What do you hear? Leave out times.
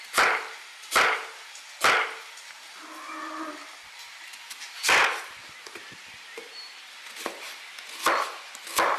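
Kitchen knife slicing an onion on a wooden cutting board.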